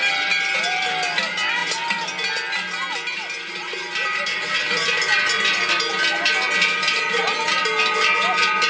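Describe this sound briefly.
Large cowbells worn by a herd of walking cows clanging without pause, many bells of different pitches ringing over one another as the cattle sway along.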